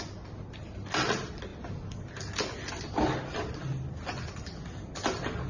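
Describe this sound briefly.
Scissors snipping cardboard packaging and plastic toy parts knocking in a box: a few sharp, separate clicks and snips.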